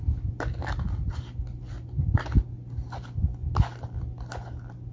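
Irregular clicks and crackles of a plastic cosmetic cream jar being handled close by as its screw lid is put back on.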